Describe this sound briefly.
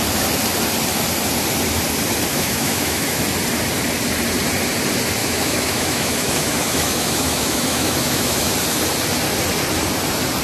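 Small waterfall cascading over boulders in a rocky stream.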